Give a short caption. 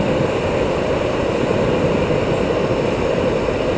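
Jetboil Zip camping stove's gas burner running with a steady hiss, heating water that is not yet at the boil.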